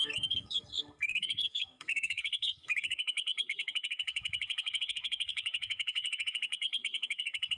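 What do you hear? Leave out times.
Bornean white-rumped shama (murai batu) singing: a run of short, loud rising whistled notes with some lower sweeping phrases.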